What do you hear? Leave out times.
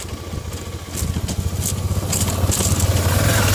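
Adventure motorcycle engine running as the bike rides toward the listener over a loose gravel dirt track, growing steadily louder as it approaches. Scattered crunches and pops of stones under the tyres run over it.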